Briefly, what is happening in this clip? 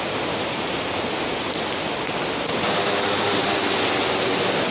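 Steady rushing of river water, an even hiss that gets louder and softer in abrupt steps several times.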